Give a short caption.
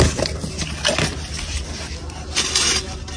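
Corrugated cardboard packing being handled and lifted out of a box, rustling and scraping, with a few sharp knocks.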